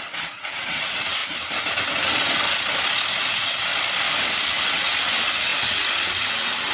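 Steam jetting from the nozzles of a spinning Hero's engine (aeolipile) rotor: a hiss that builds over the first two seconds, then holds steady and loud.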